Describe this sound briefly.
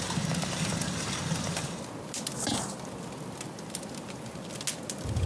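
Wood campfire crackling under a large cooking pot.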